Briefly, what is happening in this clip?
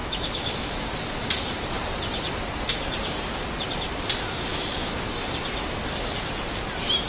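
A small songbird calling.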